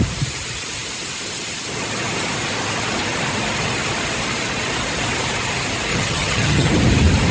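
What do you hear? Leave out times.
Torrential rain pouring steadily, a dense even hiss.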